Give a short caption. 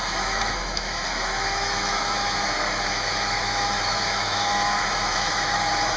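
Recon 10.5K electric winch pulling in its line under load, its motor whining with a steady pitch that wavers slightly.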